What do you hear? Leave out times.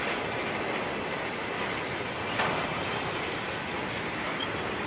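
Freight cars of a mixed freight train (boxcars, a covered hopper and tank cars) rolling past, their steel wheels clicking steadily over the rail joints.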